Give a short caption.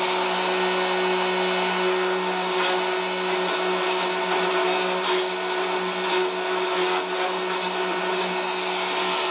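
Router motors of a gunstock duplicating carver running steadily with a hum and whine while their cutters carve English walnut stock blanks.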